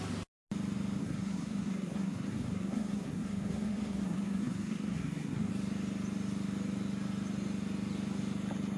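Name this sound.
engine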